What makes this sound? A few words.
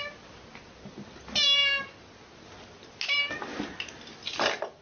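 cat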